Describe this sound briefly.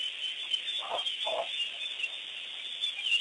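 Wild birds calling.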